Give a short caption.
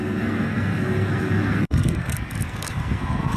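A steady low droning hum.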